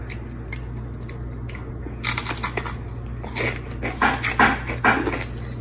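Crisp crunching of raw sweet pepper being bitten and chewed, a run of irregular crunches starting about two seconds in.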